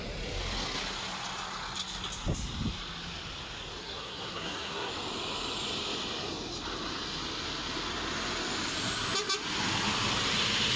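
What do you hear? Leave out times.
Lorries driving past with their diesel engines running and pulling away, their pitch climbing as they accelerate.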